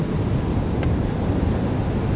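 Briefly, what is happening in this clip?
Wind buffeting the microphone over the steady wash of surf breaking on rocks, a continuous rushing noise.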